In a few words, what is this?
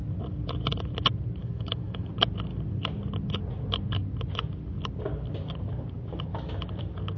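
clicks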